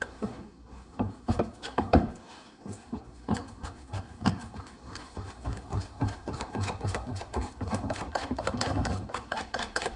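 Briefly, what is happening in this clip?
Wire whisk beating batter in a glass bowl.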